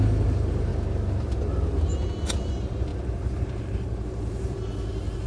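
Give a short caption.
Side-by-side utility vehicle's engine running with a steady low rumble, heard from inside the cab.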